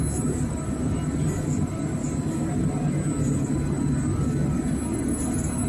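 Toilet paper rewinding line running at speed, with its parent roll unwinding on a belt-driven stand: a steady mechanical rumble with a thin, high, constant whine over it.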